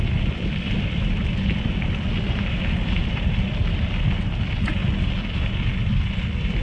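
Bicycle rolling fast over a gravel trail: a steady rumble of wind on the microphone and tyre crunch, with a few sharp ticks of stones.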